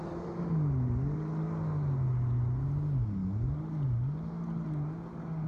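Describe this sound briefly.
Engine of a distant high-speed motorboat running hard, its pitch dipping and rising again and again, over a steady hiss of wind and choppy water.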